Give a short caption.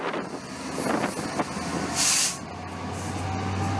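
Passenger train hauled by a Class 67 diesel-electric locomotive on the move, heard from an open coach window: steady running noise with clatter and knocks from the wheels on the track.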